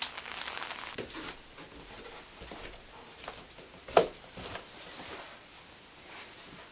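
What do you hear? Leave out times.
Steady rain falling, an even hiss with a few light ticks.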